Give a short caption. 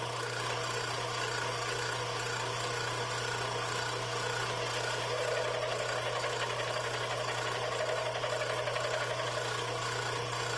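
Horizontal milling machine switched on.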